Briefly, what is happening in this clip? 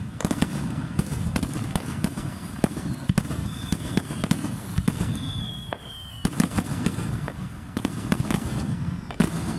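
Fireworks display: shells bursting in quick succession with sharp bangs and crackle over a continuous low rumble.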